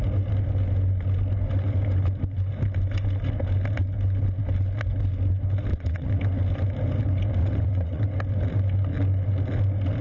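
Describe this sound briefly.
Steady low rumble of wind and road vibration as a bicycle rides along a paved path, picked up by a GoPro Hero 2 mounted on the seat post, with a few faint clicks.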